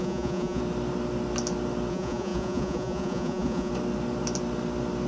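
A few faint computer mouse clicks, single and double, over a steady electrical hum.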